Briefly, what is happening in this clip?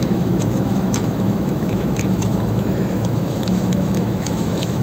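A cat's teeth gnawing and biting on a plastic clothes peg: faint, irregular clicks and crunches.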